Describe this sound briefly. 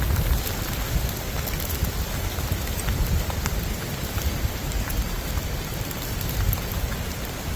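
Steady patter of light rain, with a small campfire crackling in scattered clicks and a low rumble underneath.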